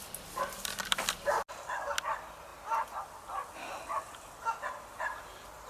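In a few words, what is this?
dog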